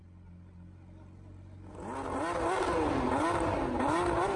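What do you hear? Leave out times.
Lamborghini Aventador SVJ's V12 idling.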